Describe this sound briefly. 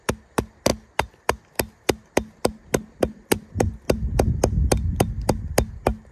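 Green wood and bark worked by hand: rustling and cutting at a leafy branch.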